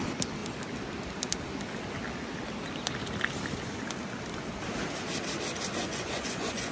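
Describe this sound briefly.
Dry branches and twigs being handled and trimmed: scattered snaps and clicks over a steady outdoor hiss.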